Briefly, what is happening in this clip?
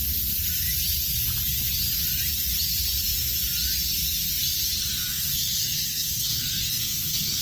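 Summer insects in the woods, a high steady shrill hiss with a short call repeating at an even pace, over a low rumble.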